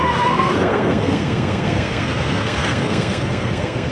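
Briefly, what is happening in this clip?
Sea surf washing onto a shallow beach, small waves breaking continuously, with wind buffeting the microphone.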